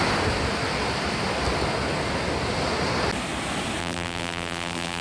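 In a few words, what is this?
ocean waves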